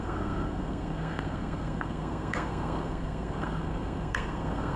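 Sharp clicks of a motorcycle's instrument display button being pressed to cycle the odometer, two loud clicks under two seconds apart after a couple of fainter ticks, over a faint steady hum.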